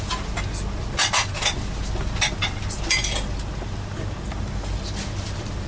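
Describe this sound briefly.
Crockery and cutlery clinking on a train table.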